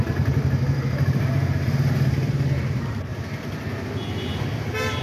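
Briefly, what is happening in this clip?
Street traffic.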